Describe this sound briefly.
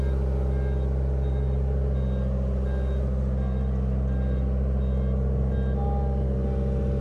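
Avant 423 compact loader's diesel engine running steadily under way.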